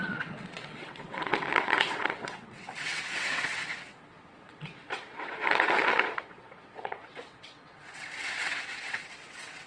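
Wood pellet cat litter being scooped and sifted with a plastic litter scoop: gritty crunching and rattling in about five bursts of a second or so each.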